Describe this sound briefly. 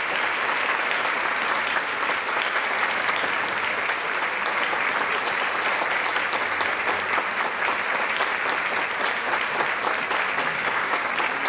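Theatre audience applauding steadily, a dense even clapping that greets the orchestra as it takes the stage.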